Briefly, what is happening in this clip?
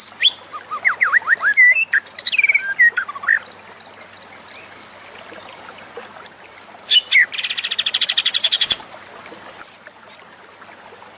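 Female white-rumped shama (murai batu) calling in bursts of quick chattering notes and rising and falling whistles.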